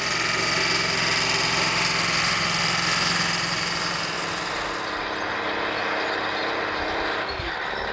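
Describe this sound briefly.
Diesel engines of large four-wheel-drive and MFWD farm tractors running under heavy load while pulling tillage implements across a field, in power hop. Heard as a run of separate clips.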